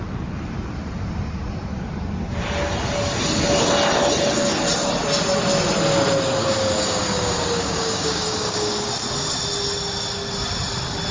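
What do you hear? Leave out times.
Airliner engines.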